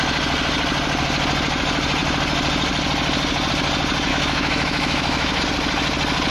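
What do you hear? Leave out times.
Stationary single-cylinder diesel engine running steadily, driving a homemade circular sawmill's spinning blade.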